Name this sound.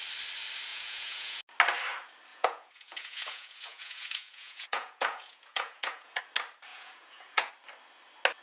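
eating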